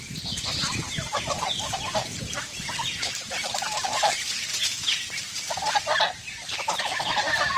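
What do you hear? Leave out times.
A flock of domestic geese honking and calling continuously, many calls overlapping.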